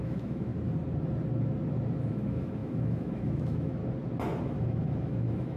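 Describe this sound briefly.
Steady low machine hum of an operating theatre.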